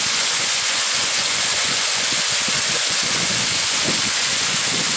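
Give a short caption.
Wind buffeting the camera microphone in irregular gusts, a steady rushing noise with low rumbles.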